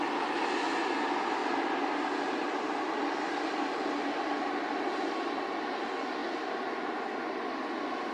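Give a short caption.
Pratt & Whitney PW1500G geared turbofans of an Airbus A220-300 running at low thrust as the jet taxis.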